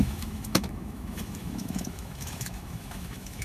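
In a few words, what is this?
power window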